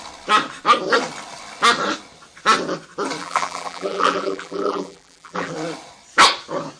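A dog making a rapid run of short, speech-like vocal calls, about two a second, with one sharper, louder bark about six and a half seconds in.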